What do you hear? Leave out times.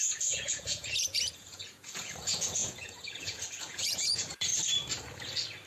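Budgerigars chirping and chattering.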